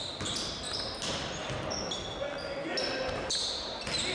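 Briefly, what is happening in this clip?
Basketball shoes squeaking on a hardwood gym floor in many short, high-pitched chirps, with a basketball being dribbled, in a large reverberant hall. Players' voices can also be heard.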